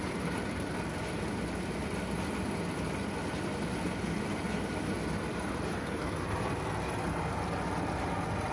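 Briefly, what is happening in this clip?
John Deere 435 round baler running under tractor PTO power: drive chains, sprockets and rollers turning over the steady running of the tractor engine.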